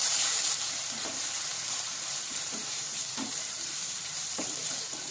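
Onion and ginger-garlic paste frying in hot oil with freshly added powdered spices, a steady sizzle that is loudest in the first second or so. A few light stirs of a spoon in the pan.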